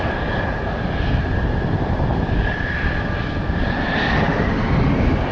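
Jet whine from the F-2A's single General Electric F110 turbofan at low power as the fighter taxis. It is a steady high whine that rises slightly about two and a half to three and a half seconds in, over a low, gusty rumble of strong wind buffeting the microphone.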